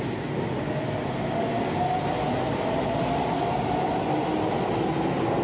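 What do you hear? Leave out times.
Sendai Subway Namboku Line 1000 series train pulling out of the platform. The motor whine rises in pitch as it accelerates past.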